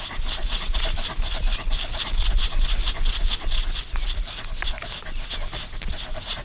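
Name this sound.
dog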